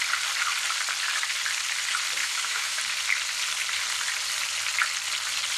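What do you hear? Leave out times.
Breaded bone-in chicken par-frying in duck fat in a stainless steel skillet: a steady sizzle.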